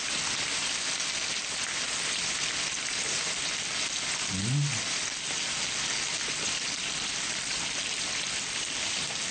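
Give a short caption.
Pork belly, pork neck and marinated pork and duck frying on a large flat griddle: a steady sizzle that eases slightly, with a few sharp clicks.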